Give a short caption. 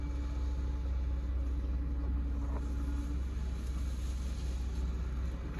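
Hitachi Zaxis 110 excavator's diesel engine running steadily while digging a trench, with a steady hydraulic whine that comes and goes. A few sharp knocks from the working bucket and arm.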